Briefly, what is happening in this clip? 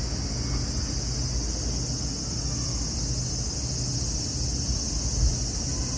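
Steady high-pitched insect chorus over a low background rumble.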